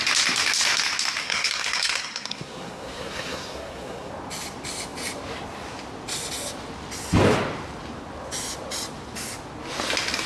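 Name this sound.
spray can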